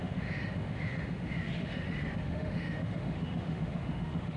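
Pakistan Railways GRU-20 diesel-electric locomotive's engine running with a steady low rumble as it creeps toward the station. Over it a crow caws about six times in quick succession in the first three seconds.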